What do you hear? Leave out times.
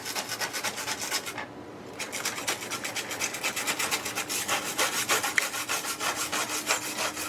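Small wire brush scrubbing a plastic bridge truss in quick back-and-forth strokes.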